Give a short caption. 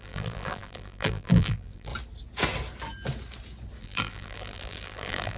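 Scattered knocks and rustles of hands handling resin tools on a plastic-covered work surface: a plastic mixing cup and wooden stir stick set down and a spatula picked up.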